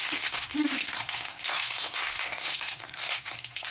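Shiny plastic toy wrapper crinkling and crackling as fingers unfold and peel it open, a continuous run of small crackles.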